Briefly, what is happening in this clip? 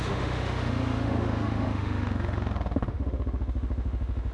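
CFMoto 600 ATV's single-cylinder engine running under throttle, its pitch rising and falling as the rider works the throttle.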